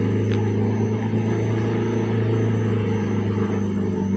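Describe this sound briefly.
Vehicle engine running steadily with a low drone.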